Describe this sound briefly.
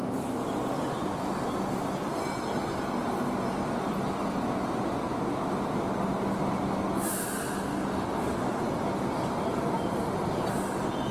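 Hong Kong MTR Light Rail car rolling past on curved track: a steady rumble of wheels and running gear with wheel squeal on the curve.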